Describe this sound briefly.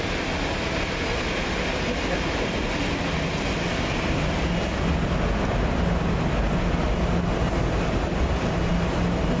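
Jet airliners on a rain-soaked runway, heard through terminal glass.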